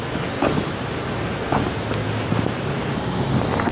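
A few soft footsteps on an asphalt road, about one a second, over a steady background hiss, with one sharper knock just before the end.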